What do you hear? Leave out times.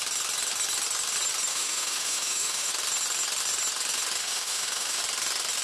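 Steinhaus PRO DH1700 electric demolition hammer chiselling into a stone boulder.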